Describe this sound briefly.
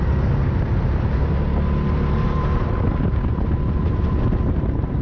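Rental go-kart engine running hard while lapping. Its pitch slowly climbs along the straights and drops back for the corners, over a constant low rumble.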